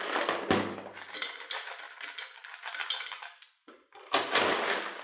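Lumps of volcanic rock clattering and rattling as they are poured from a plastic scoop into a glazed bonsai pot to build the bottom drainage layer. Two pours, with a short pause a little after the middle.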